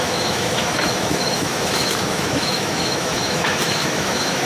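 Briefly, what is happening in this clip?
Soft knocks, scuffles and rustles from Ragdoll kittens playing on carpet around a fabric play tunnel, over a steady hiss and a thin high whine.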